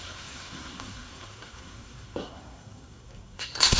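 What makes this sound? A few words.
frying food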